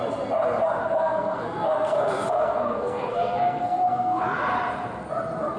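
A dog barking and yipping as it runs an agility course, with voices in the background.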